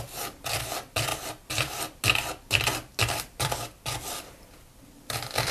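Small kitchen knife slicing through a peeled onion on a wooden cutting board: crisp cuts about two a second, with a short pause about four and a half seconds in.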